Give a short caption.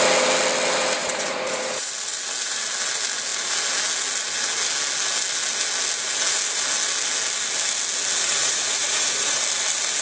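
CO2-shielded hard-wire MIG welding arc from a Lincoln Power MIG 300 in short-circuit transfer, arc control at +2.0 for a crisp, stiff arc, laying a cover pass.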